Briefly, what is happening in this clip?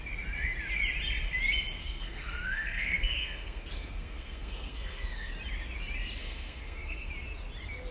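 Several wild birds singing and calling in short chirps, with two brief, very high trills, over a steady low rumble.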